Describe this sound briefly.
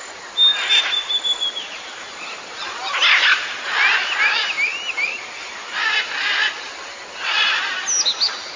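A European hedgehog foraging in grass close to the microphone: short, irregular rustling and snuffling noises. Birds chirp in the background.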